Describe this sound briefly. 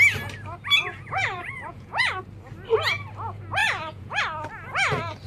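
Border collie puppies whimpering and squealing.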